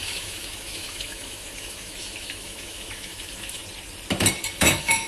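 Rice flour slurry poured into a hot wok of sautéed shallots, garlic and chili: a low, fading sizzle and hiss of the liquid. About four seconds in come a few sharp, ringing metal clanks.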